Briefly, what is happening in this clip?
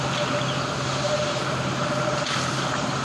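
Steady low hum of motor traffic.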